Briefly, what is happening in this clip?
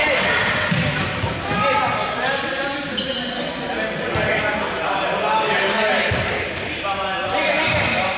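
Many players talking and calling out at once, with balls bouncing and thudding on the hard floor of a large sports hall, the whole mix echoing in the hall.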